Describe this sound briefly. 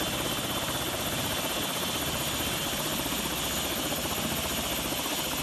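Light helicopter running on the ground with its main rotor turning: a steady high turbine whine over the rotor's rushing wash, unchanging throughout.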